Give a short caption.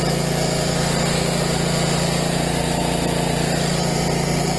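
Barreto tracked stump grinder's engine running steadily as the machine drives on its rubber tracks.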